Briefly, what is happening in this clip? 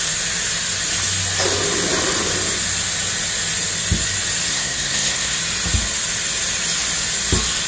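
Kitchen tap running into a stainless steel sink as raw chicken pieces are rinsed by hand, a steady hiss of water with a few clatters and knocks from the handling.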